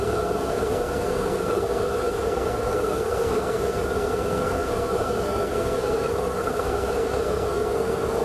Seraing, Belgique - Enormous pumps
This is an archive recording of the several enormous pumps, which were turning when this factory was active. It was pumping water in the "Meuse", in aim to give water to this enormous blast furnace.